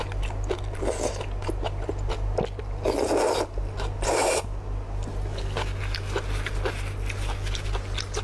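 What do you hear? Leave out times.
Thin glass noodles being slurped up from a bowl of broth, close-miked.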